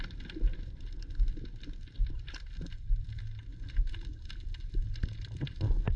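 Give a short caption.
Underwater sound picked up through a waterproof camera housing: a low rumble with many scattered sharp clicks and crackles.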